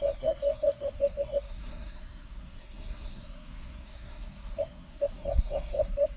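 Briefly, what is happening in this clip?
Insects chirping.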